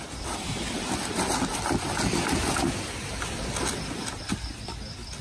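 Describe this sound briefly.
A strap being pulled tight and wound around bamboo poles.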